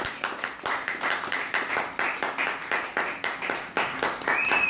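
A small audience applauding, the individual hand claps distinct and uneven.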